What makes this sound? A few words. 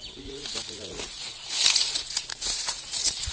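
rustling leaves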